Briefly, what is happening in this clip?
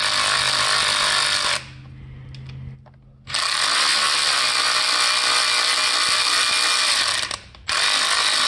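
Snap-on power ratchet spinning out a 10 mm timing-chain tensioner bolt on a Ford 4.6 4V modular V8. It runs in three even bursts.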